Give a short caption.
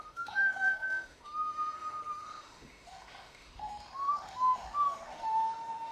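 A person whistling a slow tune.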